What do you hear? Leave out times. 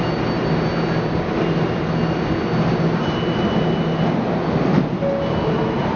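New York City subway train of R142/R142A cars pulling out of the station. Steady train noise gives way, past the midpoint, to several whining tones from the propulsion and wheels as it accelerates away, with wheel squeal.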